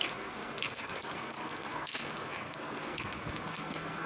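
Close-up eating sounds: wet mouth clicks and smacks from chewing grilled chicken inasal, and the squish of the meat being pulled apart by hand, with a sharp crackle about two seconds in.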